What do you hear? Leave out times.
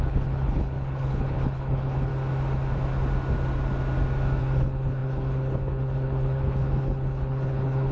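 Suzuki SJ413's 1.3-litre four-cylinder engine running at a steady cruise, a constant low drone mixed with road and wind noise on the hood-mounted microphone.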